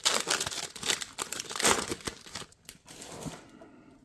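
Foil wrapper of a Phoenix basketball trading card pack crinkling as it is torn open, in dense crackles for about the first three seconds, then dying down to a faint rustle near the end.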